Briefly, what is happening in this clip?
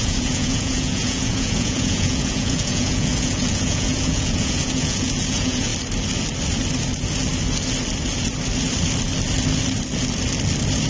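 Steady noise inside a car driving in heavy rain: rain hitting the windshield and roof over engine and tyre noise on the wet road.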